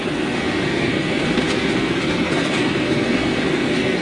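Steady cabin roar of an Airbus A320 airliner on its landing approach: engine and airflow noise as heard from a window seat, with a few faint clicks around the middle.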